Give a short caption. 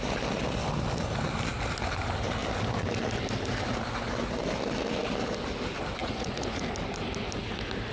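Rolling noise from a hand-pushed HO-scale model flat car carrying a camera along model railroad track.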